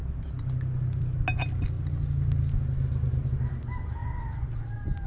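Steady low rumble throughout, with a couple of sharp clinks of metal cutlery against a glass plate about one and a half seconds in. A faint, drawn-out call with two pitches sounds in the second half.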